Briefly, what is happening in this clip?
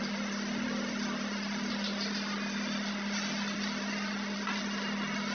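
Food frying in a pan on a gas stove.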